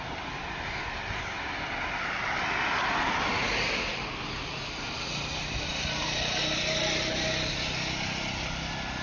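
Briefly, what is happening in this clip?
Road traffic on a city street: cars and motorcycles passing.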